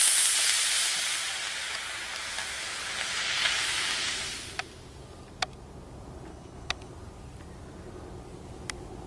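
Solid-fuel model rocket motor burning with a loud hiss as it boosts an RC glider away. The hiss fades as the model climbs and cuts off abruptly at burnout about four and a half seconds in, followed by a few faint clicks.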